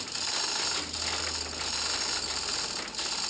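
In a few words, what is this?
chain hoist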